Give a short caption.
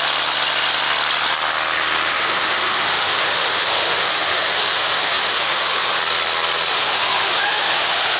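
Uncowled air-cooled flat-six piston engine of a Lancair Legacy homebuilt aircraft running loud at low power on its first-ever start, the propeller turning.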